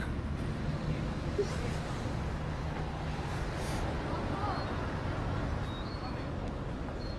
Soundscapes > Urban
20251114 PlacaCarmel Cars Bus Motorbike Machinery Humans Complex
Urban Ambience Recording in collab with Coves del Cimany High School, Barcelona, November 2026. Using a Zoom H-1 Recorder.